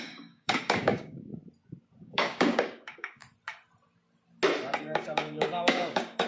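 Wooden mallet striking a carving chisel into wood: a series of sharp knocks, each with a short ring, coming in irregular runs with a few brief pauses.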